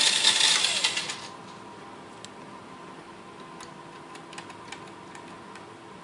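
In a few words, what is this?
vacuum cleaner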